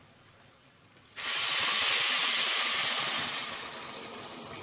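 Hot water poured from a pan into a hot pot of ghee-fried rice, hissing and splashing as it hits. It starts suddenly about a second in, stays loud for about two seconds, then slowly dies down.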